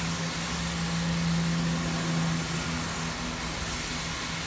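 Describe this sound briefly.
GWR Castle-class 4-6-0 steam locomotive 5043 standing at the platform, with steam hissing steadily, over a steady low engine hum.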